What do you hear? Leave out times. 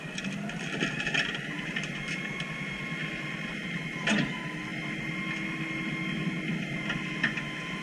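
McNeilus rear-load garbage truck's hydraulic packer cycling.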